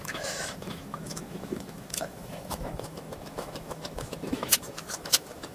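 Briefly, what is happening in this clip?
Close-miked eating sounds: frequent small wet clicks and smacks of chewing, and fingers picking at fish and vegetables.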